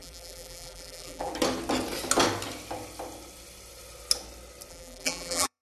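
Metal ladle scraping and stirring a thick, fully cooked onion-tomato masala in an aluminium pressure cooker, over a faint sizzle. There are a few bursts of scraping, with a sharp clink about four seconds in, and the sound cuts out briefly near the end.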